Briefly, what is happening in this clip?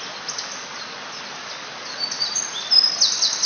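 Small songbirds singing.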